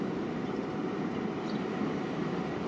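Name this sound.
subway train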